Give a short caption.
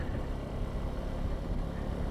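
Suzuki V-Strom SX 250 single-cylinder motorcycle engine running steadily under way, heard through a helmet-mounted mic.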